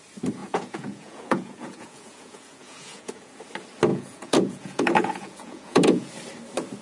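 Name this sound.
handling noise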